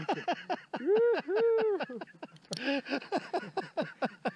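Hearty laughter: a quick run of short 'ha' syllables with two longer, drawn-out whoops about a second in.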